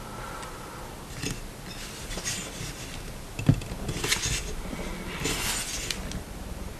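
Handling noise from a folding metal laptop stand being worked by hand: light rubbing, scrapes and clicks of its legs and pivot, with one sharp knock about three and a half seconds in.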